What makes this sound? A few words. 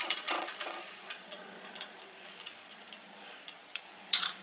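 metal clinking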